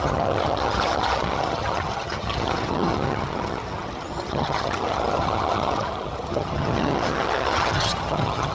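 Shallow seawater sloshing and lapping around a hand holding a sea trout in the water to revive it before release, with a few short splashes, the loudest about seven and a half seconds in.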